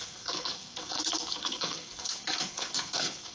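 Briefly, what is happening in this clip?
Computer keyboard typing: quick, irregular runs of keystroke clicks broken by a few brief pauses.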